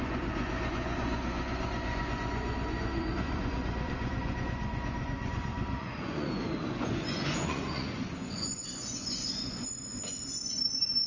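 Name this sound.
diesel locomotive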